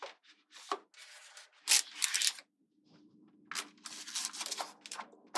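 Small magnetic balls clicking and rattling against each other as a built magnet-ball piece is handled and set in place, with rubbing and scraping between the clicks. The loudest, sharpest click comes near the end.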